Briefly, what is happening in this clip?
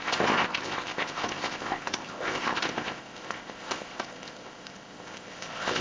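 Dry sticks and branches clattering and knocking together as firewood is gathered up from a pile, with irregular cracks and rustles.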